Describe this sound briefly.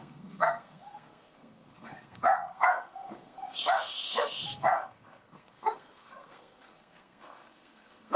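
Dogs barking in short, sharp barks, singly and in quick runs of two or three.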